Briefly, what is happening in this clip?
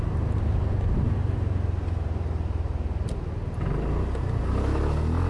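Street traffic: a steady low rumble of vehicles.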